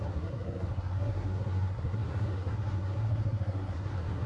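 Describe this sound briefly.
Car engine and road noise heard from inside the cabin while driving: a steady low drone.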